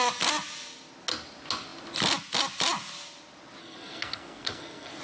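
Power tool with a 21 mm socket spinning the top nut off a VW Golf R front strut held in a vise, with a string of sharp metal clunks and knocks as the top mount and the uncompressed coil spring come free. A quieter steady noise follows in the second half.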